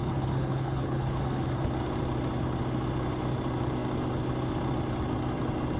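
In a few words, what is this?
aircraft engine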